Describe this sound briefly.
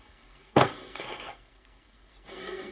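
A wooden sign set down on a workbench.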